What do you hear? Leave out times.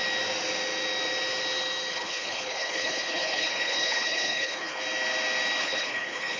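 Mains-powered (AC, not battery) handheld vacuum cleaner switched on.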